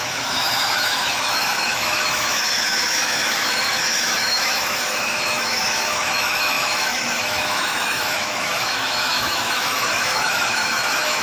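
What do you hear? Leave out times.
Corded handheld vacuum running steadily with a thin high whine, drawn over velvet upholstery to pull out pet hair before cleaning. Its sound dips and swells a little as it moves across the fabric.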